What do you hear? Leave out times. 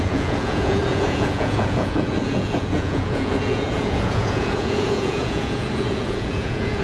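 Double-stack container well cars of a freight train rolling past: a steady rumble and clatter of steel wheels on rail, with faint wheel squeals coming and going.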